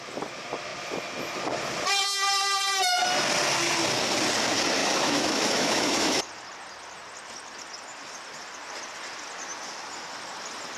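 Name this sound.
train horn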